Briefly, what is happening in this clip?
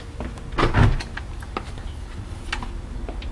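Camera handling noise while the lens is being covered.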